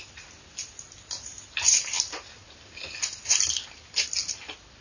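Close-up eating sounds: a fork working through a plate of pancit noodles and a forkful being slurped and chewed. A few short, sharp bursts, the loudest about two seconds in and a cluster about three and a half seconds in.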